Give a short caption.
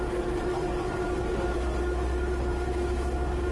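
SNCF X2200-series diesel railcar (X2230/X2232) running along the line: a steady engine and transmission hum over the low rumble of the train, its pitch sinking slightly.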